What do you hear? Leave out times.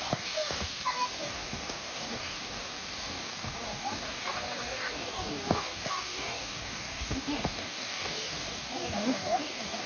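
Indistinct voices of several people talking and calling at a distance, with no clear words, over a steady background hiss.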